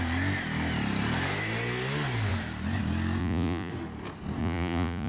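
Motorcycle engine revving, its pitch rising and falling several times.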